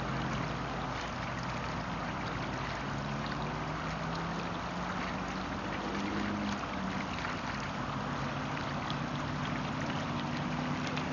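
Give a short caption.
A distant motor droning steadily, its pitch wavering slowly, over a constant wash of water and wind noise.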